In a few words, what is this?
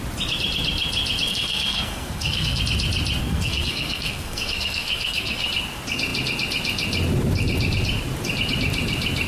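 bird and rain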